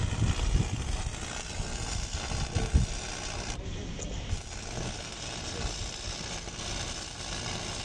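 Stick-welding arc crackling steadily as a bead is run along a steel keel shoe, with a brief break about halfway through.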